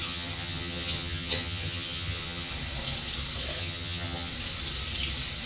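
Water running steadily, with a few faint clicks or splashes.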